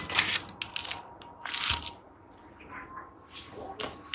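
Clear plastic menu sleeve crinkling as the menu is pulled from its holder and handled, in a few short rustles, with a louder one near the end.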